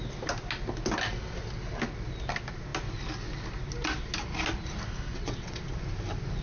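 Scattered light clicks and taps of hands handling plastic connectors and parts on a desktop motherboard, coming at uneven intervals, over a low steady hum.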